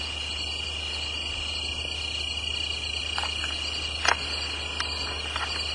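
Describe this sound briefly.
Crickets trilling steadily over a low hum, with a few sharp clicks.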